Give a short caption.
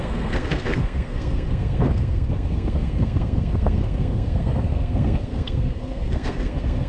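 Wind buffeting a camera microphone on a moving bicycle: a loud, steady, low rumbling rush.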